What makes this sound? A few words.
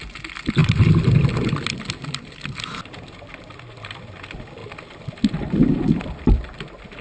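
scuba bubbles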